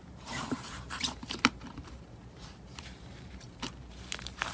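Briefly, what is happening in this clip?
Clear slime mixed with cut sponge cubes, squeezed and kneaded by hand: quiet, irregular crackling clicks.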